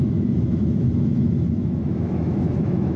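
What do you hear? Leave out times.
Steady in-flight cabin noise of a Boeing 737-800 jet airliner: engine drone and airflow rush heard from a window seat.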